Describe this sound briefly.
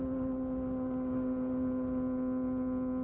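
Kawasaki Ninja superbike engine running at steady highway cruise.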